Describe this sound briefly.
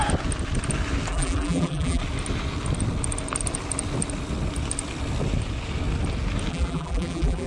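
Mountain bike rolling fast down a dirt and gravel trail: wind buffeting the microphone over the rumble of the tyres, with the bike rattling and clicking over the rough surface.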